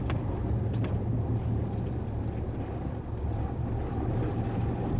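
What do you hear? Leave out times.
Lorry engine and cab noise heard from inside the cab at low speed: a steady low drone whose pitch and loudness rise and ease as the engine works along a winding road.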